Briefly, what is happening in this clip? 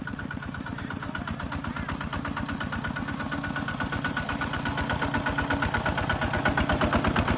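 Kubota ZT155 walking tractor's single-cylinder diesel engine running with a fast, even beat as the tractor drives past.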